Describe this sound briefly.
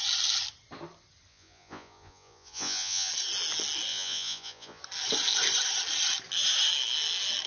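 Fishing reel being wound to bring in the line.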